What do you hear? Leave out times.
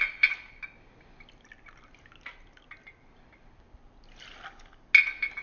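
Vodka poured from a glass bottle into a small shot glass, measuring out shots.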